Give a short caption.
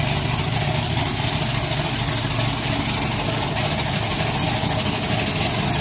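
1979 Chevrolet El Camino's 402 big-block V8 idling steadily.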